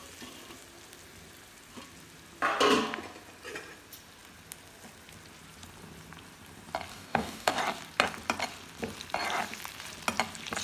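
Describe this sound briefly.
Chopped onions frying in hot oil in a wok, stirred with a steel spoon. Under a steady sizzle.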